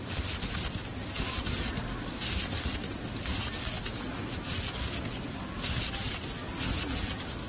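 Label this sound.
crochet hook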